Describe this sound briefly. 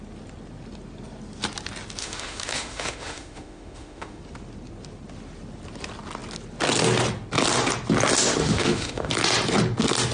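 Slime being squeezed and stretched by hand, crackling and crinkling in dense spells.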